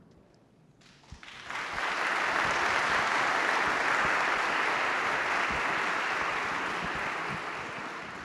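Audience applauding: it begins about one and a half seconds in, builds quickly to a steady level, and eases off near the end.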